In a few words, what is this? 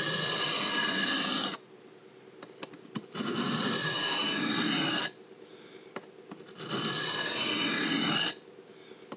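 knife sharpening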